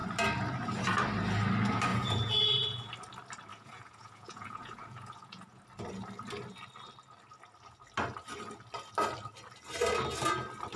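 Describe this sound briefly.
Wooden spatula stirring a wet potato curry in a steel pan: squelching and scraping.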